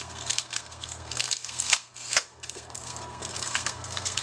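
Thin clear plastic bag crinkling and crackling as it is pulled and peeled off a small plastic orchid pot by hand, with a couple of sharper clicks about one and a half seconds in.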